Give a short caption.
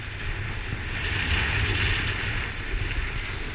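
Skis sliding and scraping over snow at speed, with wind rumbling on the microphone.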